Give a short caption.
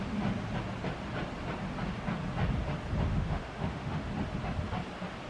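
Passenger train moving away along the line: a steady low rumble from the coaches' wheels with a rhythmic clicking over the rail joints.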